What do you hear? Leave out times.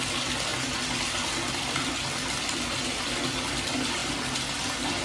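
Bathtub faucet running, a steady stream of water pouring into the tub.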